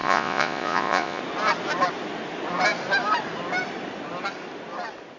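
A flock of geese flying overhead, honking over and over in overlapping calls that fade away near the end.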